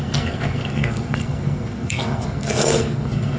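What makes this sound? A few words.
noodle slurping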